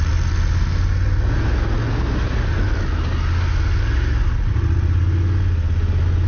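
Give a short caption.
BMW GS adventure motorcycles riding off-road, their engines running steadily under the rider, heard through a helmet-mounted camera.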